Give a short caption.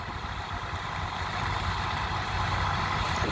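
Vintage Case farm tractor engine running at low speed as the tractor is moved up to and hitched to the pulling sled.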